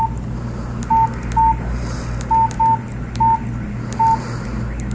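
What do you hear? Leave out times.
Nokia C2-01 keypad tones: eleven short, identical beeps at one pitch, coming at irregular intervals as the navigation key is pressed, with faint key clicks.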